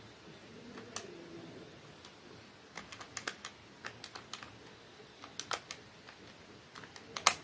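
Keys of a Casio fx-991ES PLUS scientific calculator being pressed, giving irregular runs of short soft clicks as a long formula is keyed in, with one louder click near the end.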